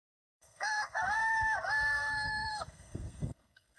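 A rooster crowing once, about two seconds long: the call dips in pitch twice early on, then holds level before stopping, over a faint low rumble.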